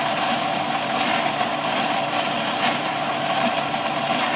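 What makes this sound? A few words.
rotating beacon motor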